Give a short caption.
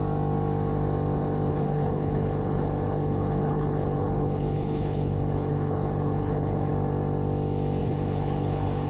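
ATV engine running at steady high revs under load.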